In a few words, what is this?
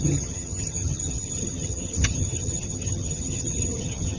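insects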